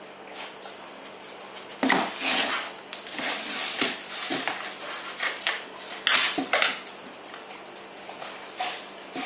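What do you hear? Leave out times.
A tube toy knocking, rolling and clattering on the floor as a German Shepherd noses and paws at it, in irregular bouts of knocks and scrapes with short pauses between.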